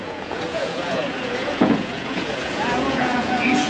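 Other people's voices talking in the background over a steady low rumble, with one sharp knock about two seconds in.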